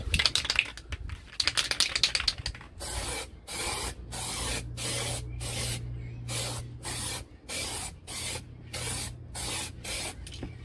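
Aerosol can of hydrographics activator sprayed over PVA print film floating on water, in more than a dozen short bursts at about two a second after a few seconds of uneven hissing. The activator dissolves the film so the ink spreads across the water's surface for dipping.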